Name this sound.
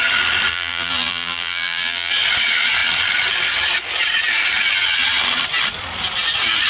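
power tool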